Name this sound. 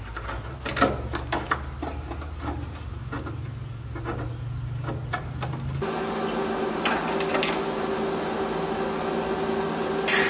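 hammer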